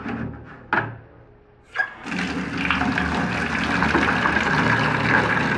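A bucket knocked into place in a metal utility sink, then tap water running hard into the bucket from the faucet, starting about two seconds in and running steadily.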